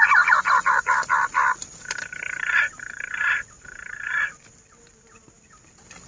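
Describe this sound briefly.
Green pigeons (punai) calling.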